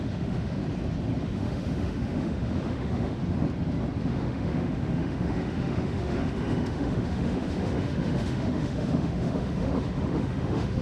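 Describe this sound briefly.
A BNSF mixed freight train's cars rolling past on the rails, a steady low sound that grows gradually louder.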